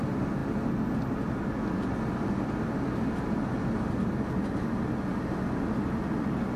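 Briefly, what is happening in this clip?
Steady road and tyre noise with engine hum from a moving car, heard inside its cabin.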